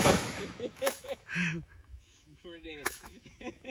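A single shotgun shot right at the start, its report ringing off for about half a second. A couple of faint sharp clicks and brief faint voices follow.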